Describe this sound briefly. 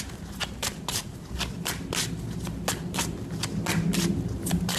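A deck of oracle cards shuffled by hand.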